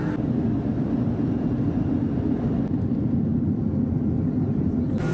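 Jet airliner's engines running on the airfield, heard from outside as a steady low rumble. Near the end it cuts to a different steady cabin drone with a faint high tone.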